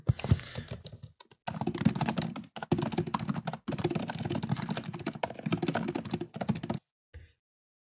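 Typing on a computer keyboard. A few scattered keystrokes come first, then a fast run of key clicks from about one and a half seconds in to about seven, and a couple of separate clicks near the end.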